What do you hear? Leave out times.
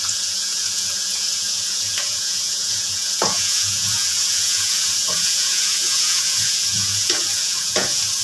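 Diced chicken, green capsicum and shredded cabbage sizzling steadily in a nonstick frying pan as they are stir-fried.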